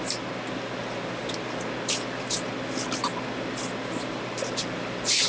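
Tarot cards being shuffled and drawn by hand: a few short, soft swishes of card sliding on card, the largest near the end, over a steady low hiss.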